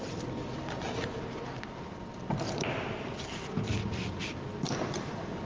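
Hands handling paper and objects on a work table: a few short clicks and knocks over a low steady background, the sharpest just before five seconds in.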